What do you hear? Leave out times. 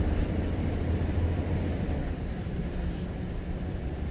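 Scania L94UB Wright Solar single-decker bus's nine-litre five-cylinder diesel heard from inside the cabin while under way. Its pitch climbs steadily as the bus accelerates, swells to a low rumble at its loudest.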